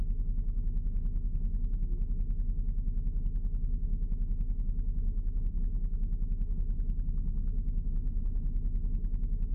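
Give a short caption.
Vehicle engine idling steadily with a low, even hum while the vehicle stands still.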